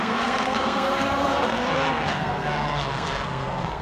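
Several rallycross cars' engines racing at high revs as a pack, their pitches rising and falling with acceleration and gear changes, loudest a second or two in and easing off near the end.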